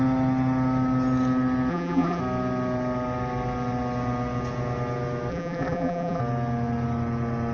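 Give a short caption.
Federal Signal STH-10 electromechanical fire siren sounding a long, steady wail for a fire company call-out, its pitch drifting slowly and its loudness fading and swelling again.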